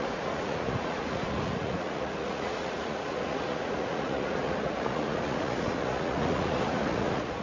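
Ocean surf: waves breaking and rushing as a continuous wash of churning water, swelling a little toward the end.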